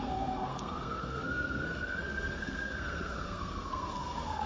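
Emergency vehicle siren wailing: one tone sweeping slowly up and then back down over about four seconds, starting to rise again near the end, over a low steady rumble.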